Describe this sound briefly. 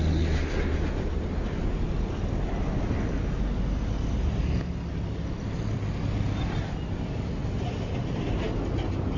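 Busy two-way road traffic passing close by: motorcycles and trucks going past with engine rumble and tyre noise.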